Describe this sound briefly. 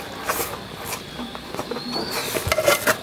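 Close-miked mouth sounds of a man eating spicy noodles by hand.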